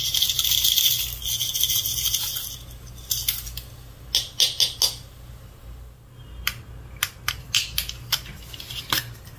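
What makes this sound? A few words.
sequins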